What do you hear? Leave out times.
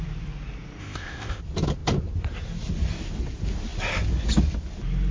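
Ford Transit van's engine running at low speed as the van makes a U-turn on a snowy road.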